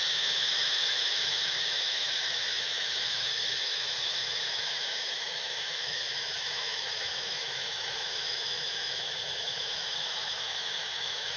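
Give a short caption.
Daytime insect chorus: a steady shrill buzz.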